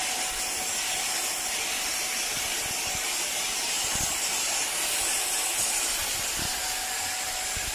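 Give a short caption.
Vacuum cleaner running steadily with its brush nozzle being drawn over a cat's fur.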